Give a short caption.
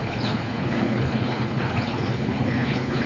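Steady low rumble of a Boeing 737-800 jet airliner passing high overhead, with birds chirping and calling over it.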